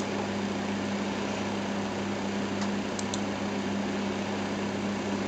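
Steady low hum with a hiss of room noise. A few faint, short high ticks come near the start and again about two and a half seconds in.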